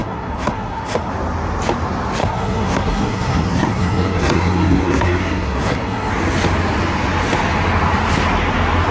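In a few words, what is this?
knife chopping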